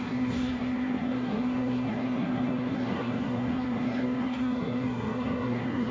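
Three-cylinder Mitsubishi KE75 engine running steadily with its valve cover off, rocker arms swinging; a constant hum with faint light ticks over it.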